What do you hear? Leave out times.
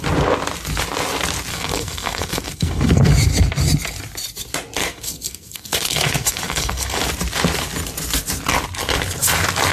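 Reformed gym chalk crunching and crumbling as gloved hands squeeze and crush chunks of it into a bed of chalk powder: a dense, continuous run of small crackles.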